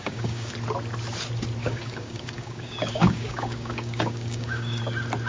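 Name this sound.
trolling motor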